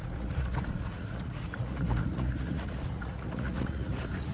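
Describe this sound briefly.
Outboard motor on an inflatable boat running steadily, a low even hum, under wind and water noise.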